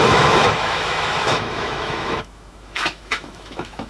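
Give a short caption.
Oxy-propane torch hissing while it heats a steel bracket joint for silver soldering.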